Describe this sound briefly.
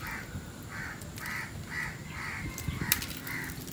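Shells of hard-boiled chicken eggs cracked and peeled by hand.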